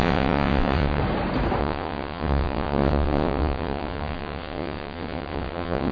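Heavy rain falling with thunder rumbling, swelling again about two seconds in before easing.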